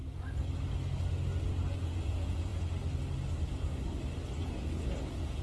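Outdoor ambience: a steady low rumble and hiss, with a few faint bird calls.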